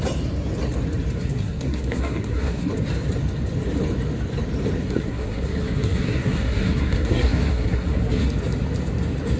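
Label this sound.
locomotive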